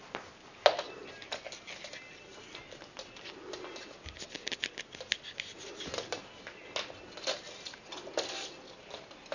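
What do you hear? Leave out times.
Somali kittens scuffling and play-fighting on a quilted blanket and wooden floor: irregular scratches, clicks and rustles from paws and claws, coming in flurries.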